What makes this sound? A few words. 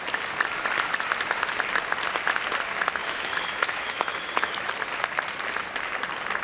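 crowd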